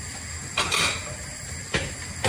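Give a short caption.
Scattered knocks and clatters of kitchenware being handled.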